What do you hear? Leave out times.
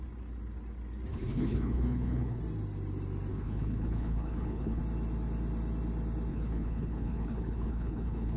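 The motor and hydraulic pump of a Unic 343 crane running steadily, the note dropping and rising several times as the controls are worked and the boom moves.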